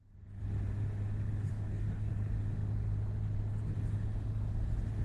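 Honda CB1000R's inline-four engine running at a steady cruise, heard on board over the hiss of tyres and wind on a wet road. The sound fades in at the start.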